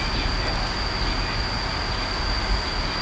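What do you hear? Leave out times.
A steady high-pitched whine over a low background rumble, with faint scratching from a ballpoint pen drawn along a ruler on folded paper.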